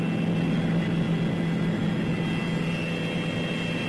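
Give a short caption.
Helicopter in flight heard from inside the cabin: a loud, steady engine and rotor drone, a constant low hum with thin high whining tones above it.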